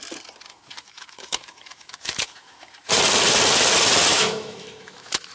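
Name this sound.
machine gun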